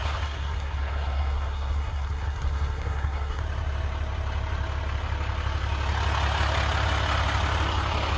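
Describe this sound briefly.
International 4300's MaxForce DT inline-six diesel idling steadily, with a low hum.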